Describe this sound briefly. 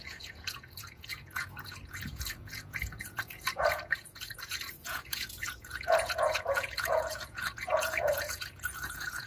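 Engine coolant poured from a bottle into a plastic funnel: a steady splashing stream with irregular gurgling as the funnel fills the cooling system.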